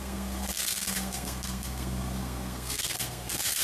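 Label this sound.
bedding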